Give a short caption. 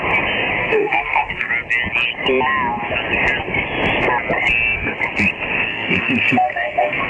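Kenwood TS-590 HF transceiver receiving lower-sideband signals on the 40 m amateur band while being tuned across it.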